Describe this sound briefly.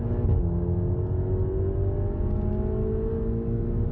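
Volkswagen Golf R's turbocharged four-cylinder engine driven hard on a sprint lap, heard inside the cabin.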